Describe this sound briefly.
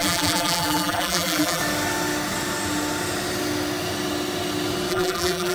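Holztek R1325 3BF CNC nesting router working a panel: the spindle whines steadily over the rushing hiss of the dust extraction through the hood hoses.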